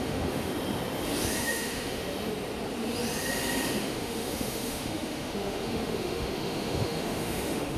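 Radio-controlled drift cars sliding around the track: a steady hiss of hard tyres scraping the smooth floor with a whine of their motors. It swells twice, about a half and two and a half seconds in, as cars pass close.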